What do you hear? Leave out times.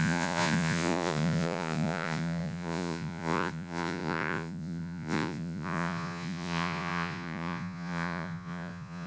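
Kawasaki KX250F single-cylinder four-stroke dirtbike engine through an FMF Megabomb exhaust, revving up and down again and again as it is ridden hard.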